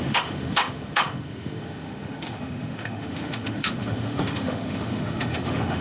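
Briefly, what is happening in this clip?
Hammer blows on metal during truck body fabrication.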